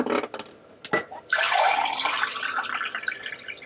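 Water poured from a plastic filter pitcher into a drinking glass: a splashing stream that starts about one and a half seconds in and thins out near the end. A rustle fades at the start and a sharp click comes just after a second in.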